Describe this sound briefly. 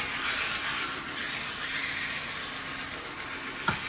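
Kitchen knife being ground on a rotating whetstone.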